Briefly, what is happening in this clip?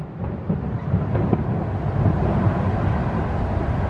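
Fireworks display going off.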